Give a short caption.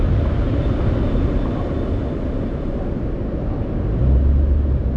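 A car driving along a city street: a steady engine and tyre drone.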